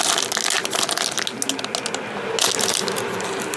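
Thin black plastic bag crinkling as it is handled and a graded card slab is drawn out of it, in irregular rustles with one sharper crackle about two and a half seconds in.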